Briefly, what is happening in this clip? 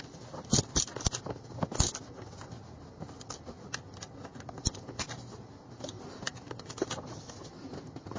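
Hand ratchet and socket clicking now and then as water pump bolts are snugged down to an even pre-torque.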